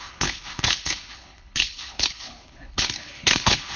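Firecrackers going off in a bonfire: about seven sharp, separate bangs at irregular intervals.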